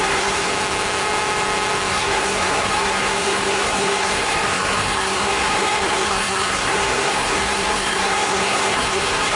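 Steady electrical hum over a hiss, with several fixed tones and no change, typical of the background noise on a Cessna 172's intercom and radio audio feed.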